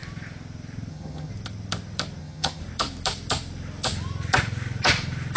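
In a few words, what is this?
hammer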